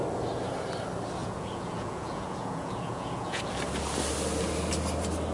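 Steady outdoor background noise with a few faint clicks of the camera being handled close to a plywood box; a low steady hum comes in about three and a half seconds in.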